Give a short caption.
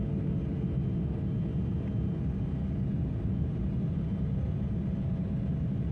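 Cabin noise of an Embraer 170 climbing just after takeoff, heard from inside over the wing. Its GE CF34-8E turbofans are at climb thrust: a loud, steady deep rumble with faint steady whining tones above it.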